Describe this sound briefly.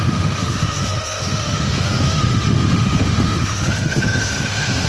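Backpack-mounted petrol engine of a shaft-driven paddy reaper running at high speed, its cutting head slicing through rice stalks. The engine note dips and recovers again and again as the blade takes the load of the crop.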